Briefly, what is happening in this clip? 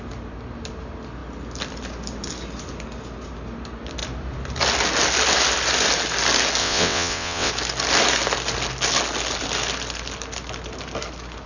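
Plastic bubble wrap and the plastic wrappers of instant-ramen multipacks crinkling and rustling as they are pulled apart and handled.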